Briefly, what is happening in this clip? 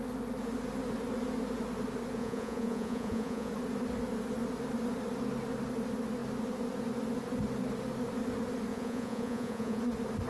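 Honeybee swarm buzzing around its cluster on a tree branch: a steady, even hum from thousands of bees, many still flying.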